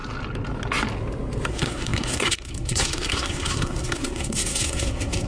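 A plastic drink cup being handled and lifted out of a car's cup holder: crinkles and small clicks throughout, with one sharp knock about two and a half seconds in. A steady low hum runs underneath.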